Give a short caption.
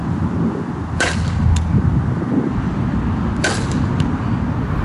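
Softball bat hitting softballs in batting practice.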